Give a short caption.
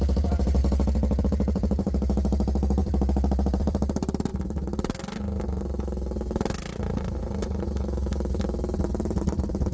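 Sunbeam 95 motorcycle's single-cylinder overhead-valve engine running steadily.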